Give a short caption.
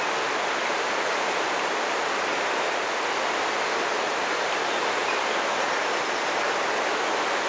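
A steady rushing of running water, even and unbroken.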